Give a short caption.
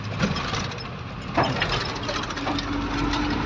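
Truck engine running at low speed, heard from inside the cab.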